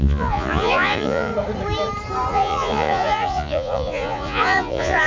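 Children's voices chattering and calling out over one another, with adult voices among them; a child's high-pitched, wavering call rises above the rest near the end.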